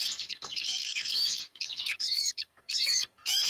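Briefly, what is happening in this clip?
Loud bird-lure recording of small garden songbirds, a mix the uploader builds from prenjak (prinia), ciblek gunung, sirtu and sogok ontong calls: quick runs of arched, rising-and-falling whistled notes alternating with three harsh chattering phrases.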